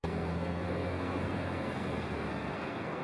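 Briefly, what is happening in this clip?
Car engines running, with wind rumbling on the microphone.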